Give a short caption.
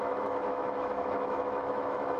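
Metal lathe running steadily in a high gear, its gear train giving a steady whine, while a cutting tool turns a polyurethane bushing.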